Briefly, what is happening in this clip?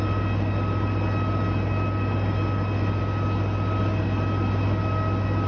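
Steady drone of a parked Airbus A320's auxiliary power unit: a constant high whine over a low hum, unchanging in level.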